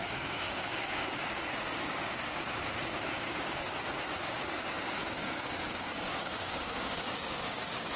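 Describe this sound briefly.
Small waterfall cascading over rocks into a river: a steady rush of water.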